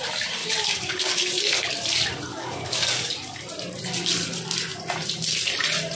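Water from a hose pouring and splashing onto bare feet and stone paving as they are rinsed, coming in uneven surges.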